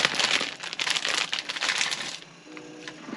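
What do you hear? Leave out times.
Plastic instant-ramen packet crinkling and tearing as it is opened and handled.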